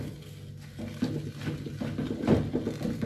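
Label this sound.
stir-frying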